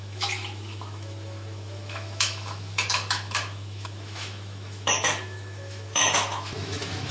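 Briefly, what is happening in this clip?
Porcelain cups, saucers and glasses clinking and knocking as they are handled and set down on a wooden tray.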